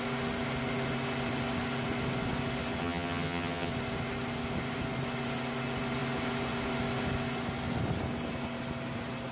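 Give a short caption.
Mitsubishi S12H V12 diesel engine of a 1000 kW generator set running steadily: a constant, loud mechanical drone with a deep, even hum.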